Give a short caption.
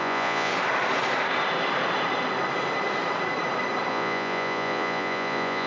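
Linimo HSST maglev train creeping into the platform: a steady hum of running gear and air with thin, level high-pitched tones.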